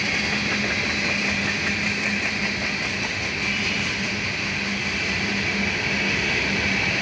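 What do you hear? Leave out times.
Freight train of tank cars rolling steadily past, steel wheels rumbling and clattering over the rails.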